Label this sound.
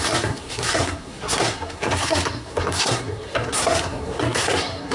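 ratchet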